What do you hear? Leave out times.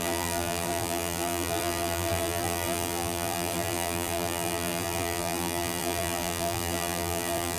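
Large horizontal band sawmill running, its blade cutting through a log: a steady hum with a continuous hiss.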